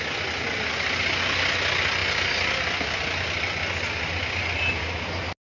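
A vehicle engine idling, a steady low hum under street noise. The sound drops out completely for about half a second near the end.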